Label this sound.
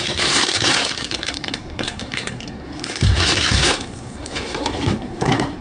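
plastic bag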